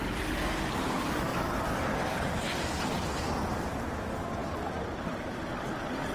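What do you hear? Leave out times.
Street traffic passing.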